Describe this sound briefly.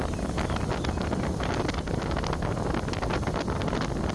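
Wind buffeting a microphone carried in a moving vehicle, over a steady low rumble of road and engine noise, with constant rough crackles from the gusts.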